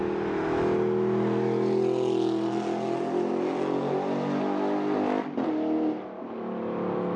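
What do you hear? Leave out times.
Audi R8 with an aftermarket Larini exhaust accelerating hard on track. The engine note climbs repeatedly and breaks off sharply for a moment between gears, several times.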